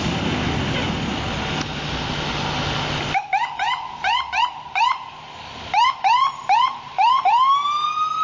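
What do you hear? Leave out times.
Fire ladder truck's engine running steadily as the truck rolls out, mixed with street noise.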